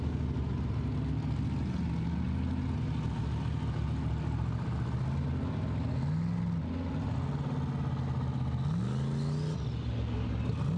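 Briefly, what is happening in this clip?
Off-road racing buggy's engine revving hard under load on a steep dirt hill climb, its pitch rising and falling again and again with the throttle.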